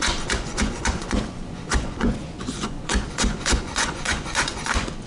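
Chef's knife chopping garlic cloves on a wooden cutting board: a run of sharp, uneven knocks, about four a second, as the blade strikes the wood.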